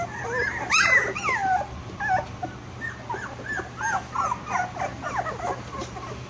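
Young Australian Shepherd puppies whimpering and squeaking in many short, high cries that rise and fall, with one louder yelp about half a second in.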